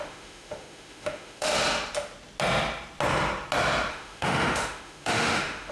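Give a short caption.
Cleaver chopping lobster claw shell against a wooden cutting board.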